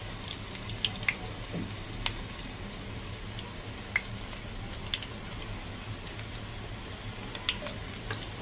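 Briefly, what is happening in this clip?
Potato-and-chicken tikki patties shallow-frying in hot oil in a nonstick pan: a steady sizzle dotted with scattered sharp pops and crackles.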